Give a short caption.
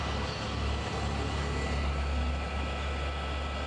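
Hot air rework station blowing steadily while heating the board to solder in a replacement IC.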